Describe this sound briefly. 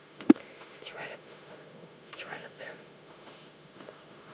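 Soft whispering.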